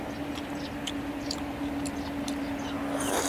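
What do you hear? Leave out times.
Close-miked eating of ripe sapodilla fruit: soft wet mouth clicks and chewing.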